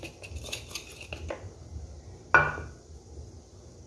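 Plastic spatula scraping powdered milk out of a plastic bowl into a plastic blender jar: a quick run of soft scratchy scrapes, then about two and a half seconds in one sharp knock with a short ring.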